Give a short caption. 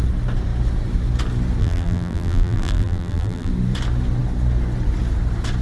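A catamaran's engine drones steadily as the boat motors along, with wind buffeting the microphone and a few short sharp clicks scattered through.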